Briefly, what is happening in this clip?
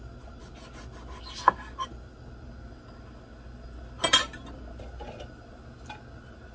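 A chef's knife and hands working on a wooden cutting board while peeling an eggplant.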